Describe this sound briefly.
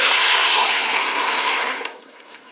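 Chicago Electric 14-inch electric chainsaw with a 1¾ hp motor, running at a steady high whine while cutting thick shrub branches. Its pitch sags as the chain bites into the wood.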